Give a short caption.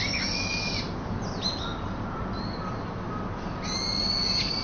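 Birds calling in the surrounding trees.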